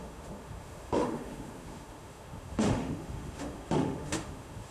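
Three loud thuds at uneven spacing, each dying away quickly, with a couple of fainter knocks between them.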